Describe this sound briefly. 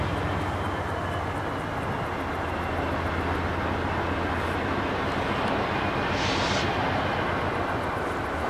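CN GE C44-9W and C40-8 diesel locomotives pulling a freight train away under power, their engines running with a low steady drone that grows louder as they approach.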